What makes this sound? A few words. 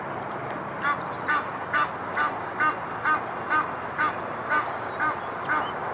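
waterfowl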